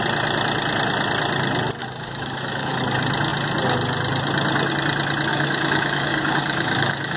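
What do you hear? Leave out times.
John Deere compact tractor's engine running steadily while the tractor works at a brush pile, its pitch stepping up and down a few times with engine speed. The level drops briefly and recovers a few times.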